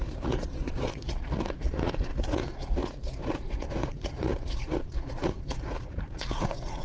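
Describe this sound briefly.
Close-miked crunching and chewing of frosty shaved-ice blocks, a fast, dense run of crisp cracks.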